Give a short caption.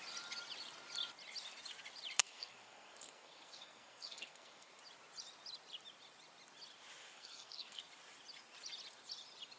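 Small birds chirping and calling over faint outdoor ambience.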